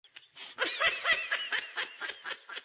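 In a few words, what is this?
laughter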